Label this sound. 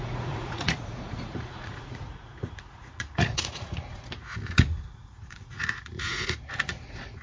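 power driver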